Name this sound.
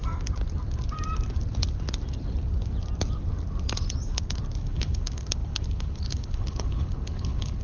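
poultry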